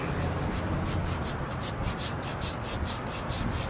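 A hand scrubbing loose coconut-coir absorbent granules back and forth over an oil stain on concrete, working the fibre into the stain. It is a rhythmic rubbing of about four to five strokes a second.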